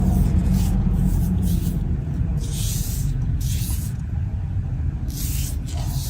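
Foam paint brush stroking paint onto a wooden door frame: about a dozen short, irregular swishes, over a steady low rumble.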